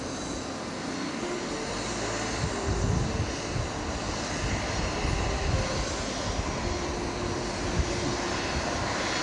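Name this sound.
jet airliner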